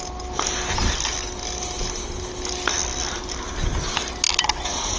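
Spinning reel being cranked against a hooked mullet, its gears whirring steadily with a few sharp clicks, over low wind rumble on the microphone.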